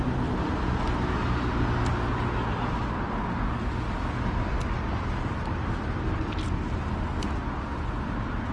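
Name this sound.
traffic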